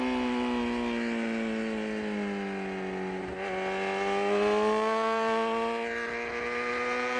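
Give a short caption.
BMW S1000RR inline-four engine pulling hard on a twisty road, its pitch climbing and falling repeatedly with several abrupt jumps as on gear changes, over wind and tyre noise.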